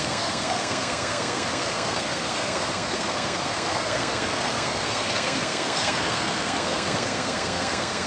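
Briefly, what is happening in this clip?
Fast-flowing, muddy flash-flood water rushing steadily, an even wash of noise with no breaks.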